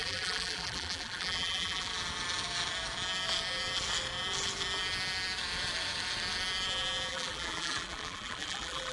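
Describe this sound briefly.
Handheld rotary tool running with a steady high whine, its white cylindrical bit grinding down a plastic SIM frame.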